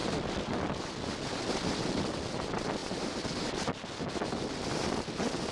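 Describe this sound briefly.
Road and wind noise from a vehicle travelling through city traffic.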